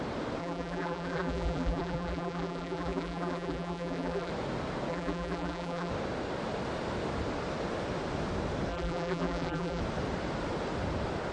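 Heavy ocean surf from a large swell breaking, a steady wash of whitewater noise with no distinct crashes standing out.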